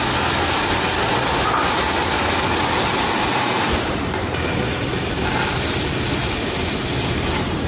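Arc welding heads of an automatic pallet-rack beam-to-bracket welder welding a steel beam to its brackets: a steady welding noise that drops a little in level about halfway, with one sharp click just after.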